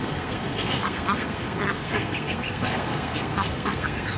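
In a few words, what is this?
duck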